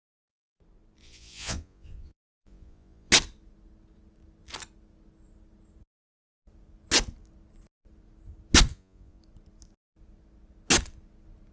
Sound effects > Objects / House appliances
sounds of watermelon meat being cut or stabbed with a knife part 2. can work for as a bass or used for punching or kicking characters.
cut, cutting, foley, food, fruit, kitchen, knife, slice, slicing, stab, stabbing, watermelon